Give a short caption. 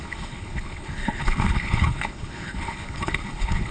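Mountain bike rolling fast down a dirt singletrack, its tyres on the dirt and its frame and parts rattling over the bumps.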